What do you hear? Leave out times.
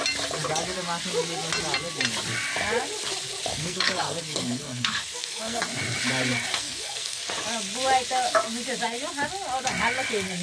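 Broiler chicken pieces sizzling as they fry in hot oil in a wok, with a steady hiss. A metal spatula stirs them, scraping along the pan in repeated strokes.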